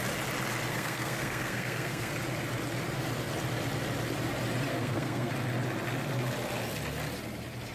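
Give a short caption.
John Deere 5045D tractor's three-cylinder diesel engine running steadily, driving a tractor-drawn straw baler whose pickup and chain-driven mechanism work close by, with a few sharp clicks.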